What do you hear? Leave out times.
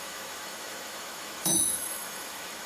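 Hand hammer striking a steel punch held on a red-hot square bar on an anvil, driving in the eye hole.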